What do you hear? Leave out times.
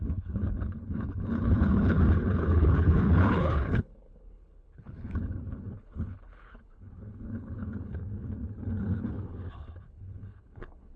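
Close-up rumbling of a OO gauge model train coach being pushed by hand along the track, heard through a micro camera strapped to the coach. Long rumbling stretches.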